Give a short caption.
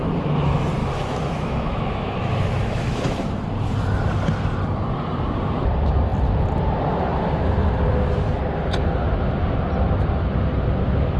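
Wind buffeting the microphone.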